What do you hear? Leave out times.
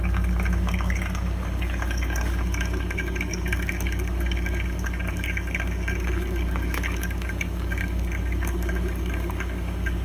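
Hot water poured in a thin stream from a kettle into a Melitta pour-over filter cone of ground coffee, with many small drips and a trickle as the brewed coffee runs into the glass carafe beneath. A steady low hum runs under it.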